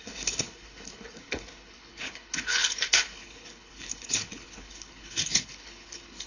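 Small hard objects clicking and rattling together as they are handled and moved about: a scattering of light knocks and short clinking runs, the busiest about two and a half seconds in.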